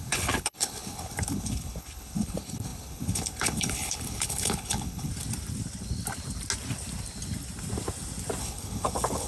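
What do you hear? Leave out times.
Scattered sharp knocks, taps and clicks over a low rumble.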